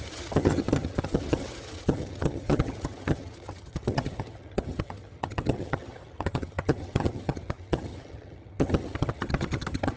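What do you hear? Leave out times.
Aerial fireworks display: a rapid, continuous run of bangs, pops and crackles as shells burst overhead.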